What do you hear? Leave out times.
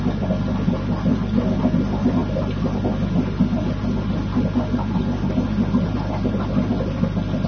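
Steady hum of running aquarium equipment with a light churning of moving water.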